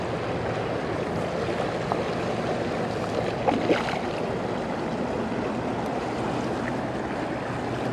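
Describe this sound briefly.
Steady rush of a small stream.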